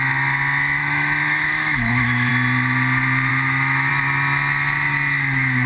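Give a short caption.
Onboard sound of a Formula BMW single-seater's engine, a four-cylinder BMW motorcycle unit, driven hard around a track.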